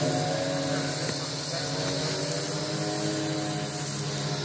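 Crane's engine running steadily with an even hum while it lifts the prefab cabin section.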